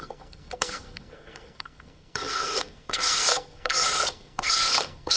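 A razor blade with its cutting edge ground off square and dressed on a diamond stone into a fine scraper is drawn back and forth across a small pale board. It makes short scratchy strokes, about five of them at a steady pace from about halfway in, taking off fine shavings rather than dust. The scrape is light, not nearly as aggressive as a coarse-ground scraper.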